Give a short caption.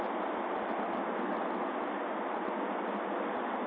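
Steady rolling noise of a large pack of skateboards, many urethane wheels running on asphalt, heard from high above the street.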